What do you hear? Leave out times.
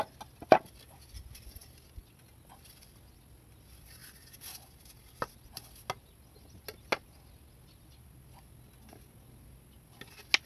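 A few sharp knocks and clicks as siding boards are handled.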